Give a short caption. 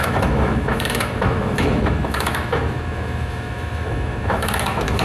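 Ratchet of a torque wrench clicking in short runs as the handle is swung back and forth, tightening a clamp-ring bolt.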